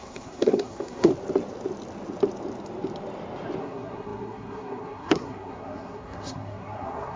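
Water dripping and trickling off a freshly hosed mobility scooter as it is handled, with one sharp click about four and a half seconds in.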